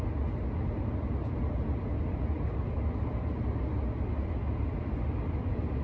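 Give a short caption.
Shinkansen train running, heard from inside the passenger cabin: a steady low rumble.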